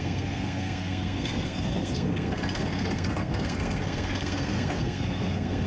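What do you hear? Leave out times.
Truck-mounted water-well drilling rig at work, a continuous rapid hammering as the drill bores down over a steady low engine hum, with cuttings and spray blowing out of the hole.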